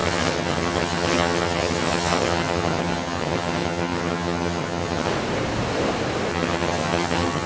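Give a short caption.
Atlantic Ocean surf washing continuously onto the shore, with wind buffeting the microphone.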